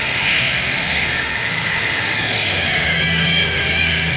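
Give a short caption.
Electric rotary polisher switching on suddenly and running steadily as it buffs a boat's fiberglass hull: a high motor whine whose pitch wavers and dips as the pad works the hull.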